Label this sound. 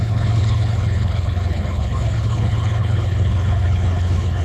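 diesel locomotive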